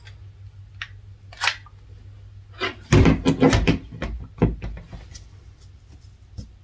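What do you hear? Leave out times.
Craft materials being handled and set down on a tabletop: faint scattered clicks and rustles.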